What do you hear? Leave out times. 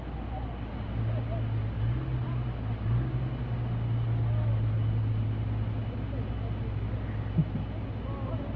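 Engine of a vehicle stuck in floodwater, running and revved in steps as it is pushed free.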